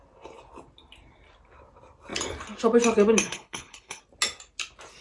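Metal spoons clinking and scraping against glass soup bowls in a run of sharp clicks, thickest over the last couple of seconds. A brief wordless voice sound comes from about two to three and a half seconds in.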